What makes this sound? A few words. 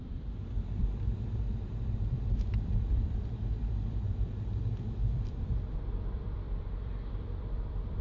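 car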